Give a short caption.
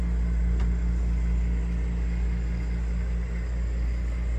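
Steady low mechanical hum, an even drone with a constant pitch.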